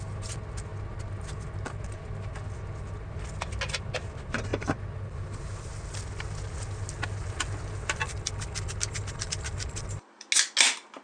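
A pot of soup boiling hard on the stovetop: a steady low rumble with irregular crackling pops from the bubbling. It cuts off suddenly near the end, followed by a couple of sharp clicks.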